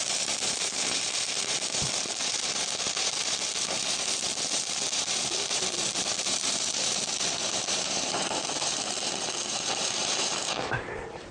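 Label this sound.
welding arc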